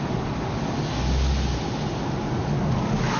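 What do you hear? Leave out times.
Road and engine noise inside a moving car: a steady low rumble of tyres and engine.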